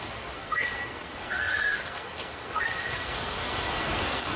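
A bird calling three times in short whistled notes, each held at one pitch, the middle one lower and longer. Footsteps rustle through dry leaf litter toward the end.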